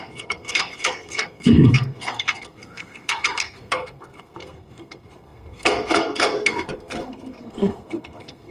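Irregular clicks and small taps of a screwdriver and the plastic-and-metal ignition electrodes as a screw is undone and the electrodes are pulled free of a gas geyser's burner, with one dull knock about one and a half seconds in.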